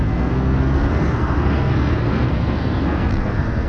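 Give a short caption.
Husqvarna FC 350's single-cylinder four-stroke engine heard from the rider's helmet, revving up and falling off again and again through the turns while racing.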